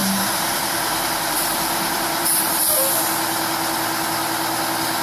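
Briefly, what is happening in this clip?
Oshkosh M1070 tank transporter's diesel engine working under load as it hauls a lowboy trailer through mud.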